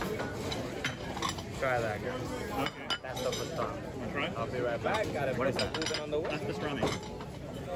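Busy deli counter: background chatter of a crowd of customers, with clinks of plates and cutlery and a few sharp knocks.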